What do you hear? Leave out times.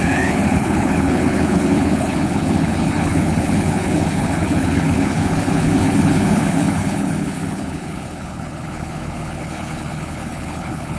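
Tracked Fieldking rice combine harvester running steadily.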